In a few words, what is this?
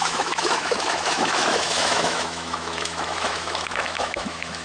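dog splashing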